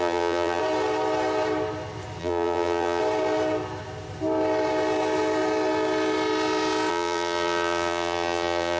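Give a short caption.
Norfolk Southern freight locomotive's air horn blowing for a grade crossing: a long blast, a shorter one.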